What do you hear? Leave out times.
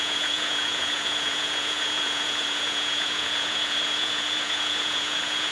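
Small electric food processor running at high speed, blending a wet chili and lemongrass sambal paste with oil. Its motor gives a loud, steady whine that rises slightly in pitch over time.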